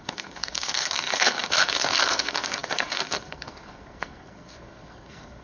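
A hockey card pack's wrapper being torn open and crinkled for about three seconds, then going quiet.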